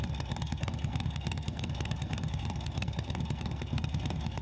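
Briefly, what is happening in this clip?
Harley-Davidson Low Rider ST's Milwaukee-Eight 117 V-twin, in Stage 2 tune with a Cyclerama 483 cam, idling steadily through an SP Concept big bore exhaust after a cold start.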